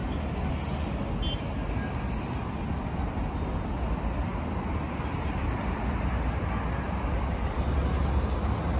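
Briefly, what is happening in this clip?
Steady road-vehicle noise: a constant low rumble under a broad hiss.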